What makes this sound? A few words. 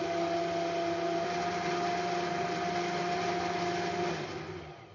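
immersion blender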